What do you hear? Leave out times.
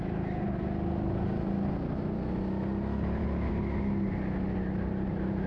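Go-kart driven hard round a track.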